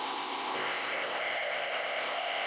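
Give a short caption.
Milling machine spindle running with a Criterion boring head, the boring bar cutting to enlarge a drilled hole in a metal plate.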